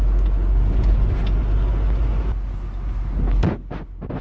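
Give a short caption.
Car driving, heard from inside the cabin: a steady low rumble of engine and road noise.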